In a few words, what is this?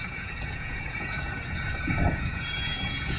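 mouse click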